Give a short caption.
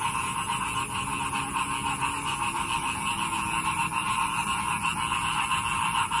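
A dense chorus of many frogs calling at once, a steady rapid pulsing trill without pauses, with a thin high steady whine above it.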